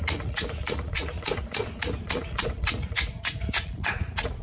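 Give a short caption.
Pestle pounding small crabs in a stone mortar, crushing their shells to a paste for soup.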